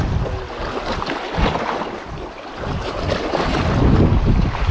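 Wind buffeting the microphone: an uneven, rumbling rush that eases off briefly about halfway through.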